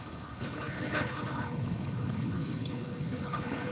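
Rainforest insects buzzing and trilling, with a steady high-pitched tone. Near the middle a thin, high whistle slides down in pitch and is the loudest sound.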